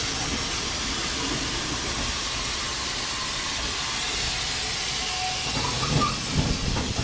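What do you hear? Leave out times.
Steam hissing from a narrow-gauge steam tank locomotive on the next track, over the rumble of a moving carriage's wheels on the rails.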